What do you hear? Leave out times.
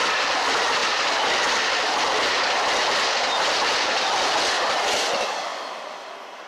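Passenger train hauled by two GE P42DC diesel-electric locomotives, sounding two long horn blasts as it approaches.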